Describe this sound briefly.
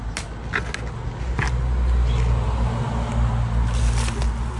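Plastic sacks of manure and potting mix rustling and crinkling as soil is tipped and scooped into a plastic bucket.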